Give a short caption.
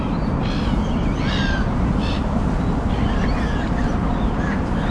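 A flock of birds calling: many short, overlapping calls that sweep down in pitch, over a steady low rumble.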